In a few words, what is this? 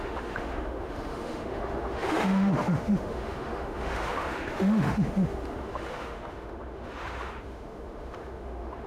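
water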